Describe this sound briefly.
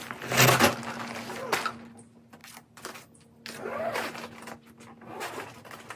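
Nylon cord rasping and a crinkly stuff sack rustling as a food bag is hoisted on a line over a rafter, in short irregular strokes.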